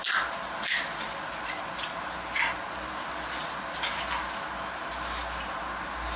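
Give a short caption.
About half a dozen short, sharp clicks and snips from cutting and handling thin balsa strips for a model wing frame.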